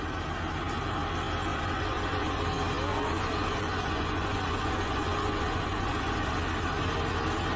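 Skid-steer loader's engine running steadily while the machine sits stuck, tipped nose-down onto its forks in mud.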